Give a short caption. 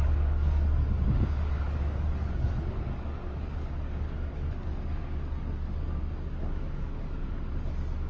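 Steady low rumble of a car being driven: engine and tyre-on-road noise.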